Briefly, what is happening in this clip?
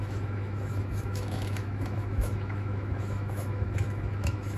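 Soft handling sounds of an iPad in a plastic case: fingertips tapping and swiping on the glass and scattered light clicks and rubs against the case as the Apple Pencil is drawn out of its holder. A steady low hum runs underneath.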